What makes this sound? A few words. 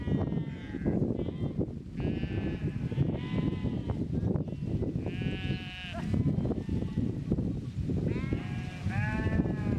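sheep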